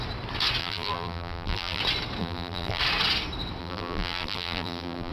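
Trampoline under repeated bounces and tuck backflips: each landing on the mat and springs gives a low thud and a short rush of noise, about once every second or so.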